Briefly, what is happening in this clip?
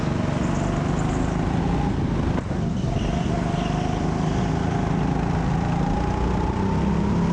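Go-kart driving hard, its drive note climbing steadily along each straight and dropping back at the corners, several times over.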